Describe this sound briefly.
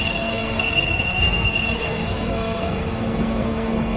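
PET preform injection moulding machine running in a factory.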